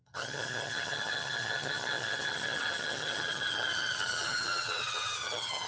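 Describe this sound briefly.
Hurricane Juicer's battery-powered motor running with a high whine as it juices a half orange.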